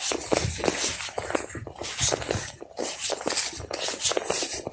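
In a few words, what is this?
footsteps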